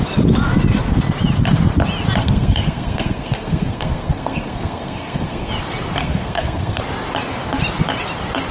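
Small birds chirping, with a scattering of sharp clicks, over a low uneven rumble.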